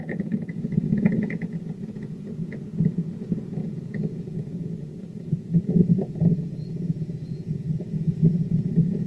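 Low, uneven rumble of the Space Shuttle's launch: its two solid rocket boosters and three main engines firing together during ascent.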